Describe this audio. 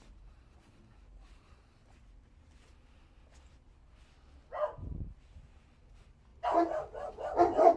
May 5 2022 111255 PM dogs barking
Auidio of dogs barking from a car at night recorded from sidewalk
barking, dog, pets, dogs, bark, barks, growling, dogs-barking